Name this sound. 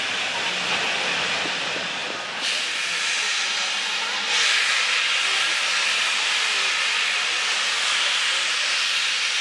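steam locomotive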